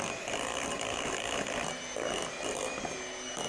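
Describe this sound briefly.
Handheld electric mixer beating thick chocolate cake batter in a glass bowl, the motor running steadily with irregular knocks of the beaters against the glass.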